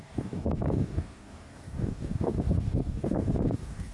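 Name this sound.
wind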